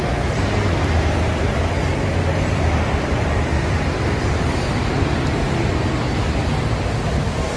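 Steady outdoor city background noise with a low rumble, like distant road traffic.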